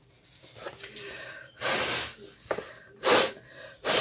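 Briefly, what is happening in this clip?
Hand-pump spray bottle misting water onto painted paper: four short hissing sprays.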